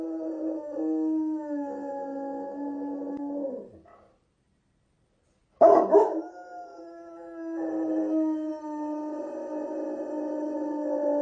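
A dog howling: one long howl stops about four seconds in. After a short gap a loud bark opens a second long howl that carries on.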